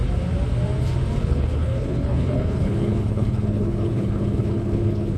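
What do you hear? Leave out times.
Interior of a 2008 New Flyer D40LFR city bus under way: its Cummins ISL diesel and Allison B400R automatic transmission running, with road and tyre rumble underneath.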